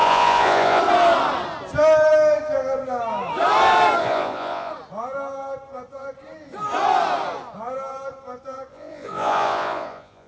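Slogan chanting in call and response: a man shouts lines over a microphone and PA, and a crowd shouts back in unison each time, four crowd responses in all.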